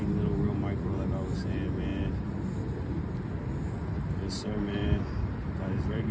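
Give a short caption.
Indistinct talking over a steady low rumble of parking-lot traffic.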